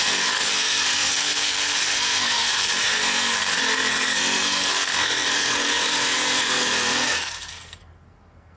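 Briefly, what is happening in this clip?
Battery-powered pumpkin-carving tool running as it cuts into a pumpkin: two short bursts.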